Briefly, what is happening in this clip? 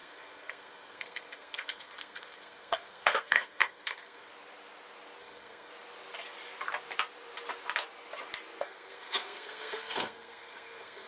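Small plastic containers, a mixing jug and a plastic measuring scoop handled on a workbench by gloved hands: scattered taps, clicks and rustles in short clusters.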